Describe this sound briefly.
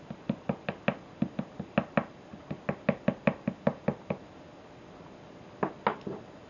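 Ink brush tapped repeatedly onto a stiff shikishi board, dabbing on cherry-blossom petals.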